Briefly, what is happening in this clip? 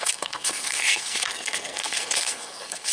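AeroPress paper filters rustling and crinkling in the fingers, with sharp plastic clicks as the filter cap and chamber are handled and fitted.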